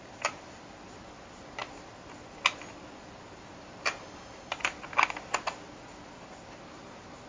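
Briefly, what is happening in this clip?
Scattered sharp metal clicks and clatters in small clusters with pauses between: a small spanner knocking against a brass antenna connector and its nut and the plastic shell of a drone remote controller as the nut is fitted and tightened.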